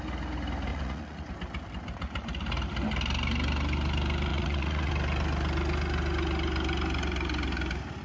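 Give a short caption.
Massey Ferguson backhoe loader's engine running as the machine is driven.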